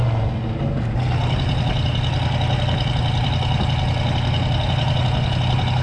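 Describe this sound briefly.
Pickup truck engine running as it tows a loaded trailer down the road, with steady tyre and road noise.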